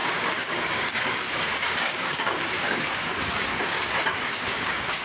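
Hailstorm: hailstones and rain pelting down in a steady, dense clatter of many small hits.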